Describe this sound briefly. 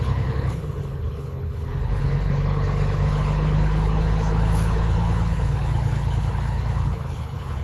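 Scania truck's diesel engine heard from inside the cab, pulling through the gears.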